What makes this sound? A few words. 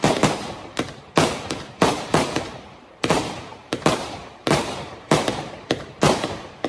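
firework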